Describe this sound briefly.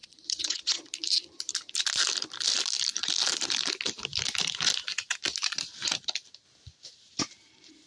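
Foil hockey card pack being torn open and crinkled by hand.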